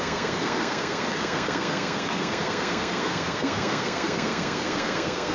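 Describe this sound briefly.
Small rocky creek rushing steadily over stones and little cascades.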